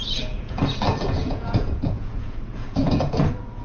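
The plastic screw lid of a large stainless-steel insulated water jug being unscrewed and lifted off. It gives short knocks and clicks in clusters about a second in and again around three seconds in.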